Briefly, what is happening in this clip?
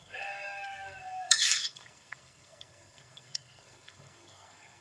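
Metal ladle knocking against a metal cooking pot at irregular intervals while stirring, about a dozen sharp clanks.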